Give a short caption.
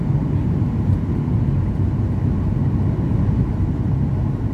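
Cabin noise inside a Boeing 737-800 airliner: a steady low rumble of the jet's engines and airflow, unchanging throughout.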